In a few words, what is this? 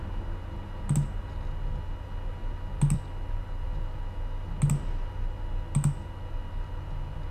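computer mouse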